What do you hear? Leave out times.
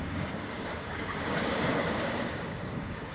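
Wind buffeting the microphone over a steady rush of sea surf, swelling a little in gusts.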